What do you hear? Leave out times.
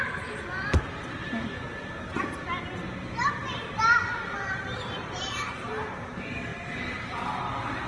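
Children playing: short high-pitched calls and chatter over the steady background din of a large indoor hall.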